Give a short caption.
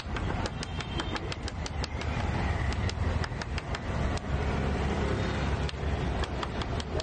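Loud outdoor street noise: a steady low rumble with many irregular sharp clicks and crackles over it.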